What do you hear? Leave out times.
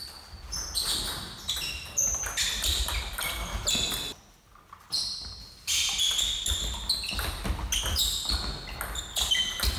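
Table tennis ball clicking off bats and bouncing on the table during doubles rallies, with short high squeaks from sports shoes on the hall floor, in an echoing sports hall.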